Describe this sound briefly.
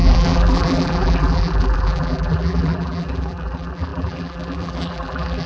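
Roadside traffic: cars, motorcycles, a bus and trucks passing close by, their engine and tyre noise rising and fading as each goes past.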